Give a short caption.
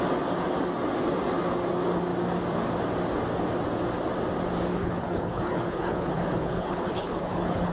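Metro train standing at the platform with its equipment running: a steady low drone over constant noise.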